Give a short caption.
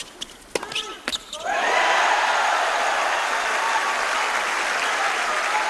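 A quick run of about six tennis ball strikes and bounces during a rally.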